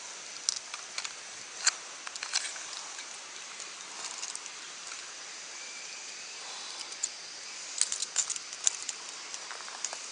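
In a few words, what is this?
fishing tackle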